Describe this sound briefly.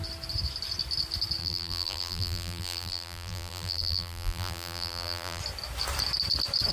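Insects chirring: a steady, high-pitched pulsing buzz over a low rumble.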